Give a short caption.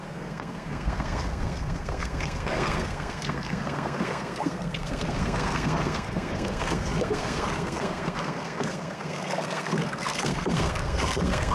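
Kayak paddle strokes and rippling river water: steady riffle noise, scattered splashes from the paddle, and gusts of wind buffeting the microphone.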